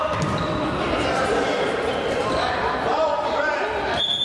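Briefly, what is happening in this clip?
Indoor futsal play in a reverberant sports hall: the ball thumping off feet and the court, sneakers squeaking on the floor, and children's voices calling.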